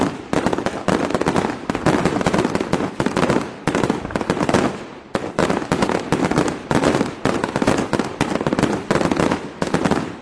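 Fireworks display: a rapid, nearly continuous run of loud bangs and reports, several a second.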